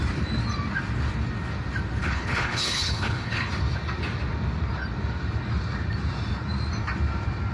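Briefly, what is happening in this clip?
Freight cars rolling past close by: a steady rumble of steel wheels on rail, with faint wheel squeal throughout.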